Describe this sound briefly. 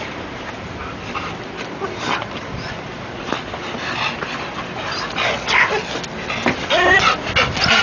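Dogs panting and whimpering.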